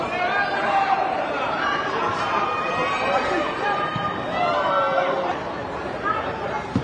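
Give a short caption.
Several men's voices calling out and talking over one another, unclear and echoing, as players shout on the pitch.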